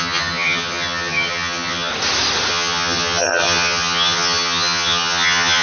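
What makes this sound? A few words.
cough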